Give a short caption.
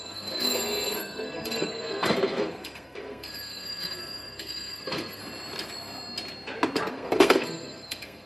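Telephone bell ringing in long bursts with short pauses, on a line switched by an old electromechanical automatic exchange. A few sharp clicks from the exchange's relays and selectors come between the rings.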